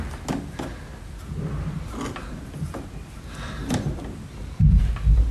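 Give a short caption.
Small clicks, taps and scrapes of pliers turning a small metal part back onto a Baldwin spinet piano key.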